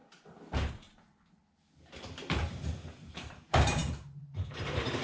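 An older dial-operated dishwasher's front door coming open with a thump about half a second in, then its wire dish rack rolling out on its rails with a rattle and one loud knock midway.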